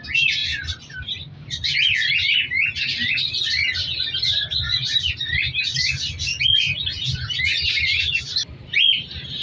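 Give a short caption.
A flock of cockatiels chirping and calling nonstop, many short overlapping calls at once.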